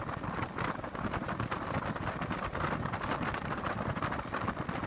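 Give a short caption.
Steady road and wind rush from a moving vehicle, with dense crackling across the microphone.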